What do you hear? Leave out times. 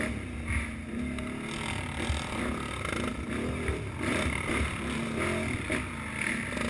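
Utility ATV engine revving up and down as it is ridden hard over a rough dirt trail, with frequent rattles and knocks from the bumpy ground.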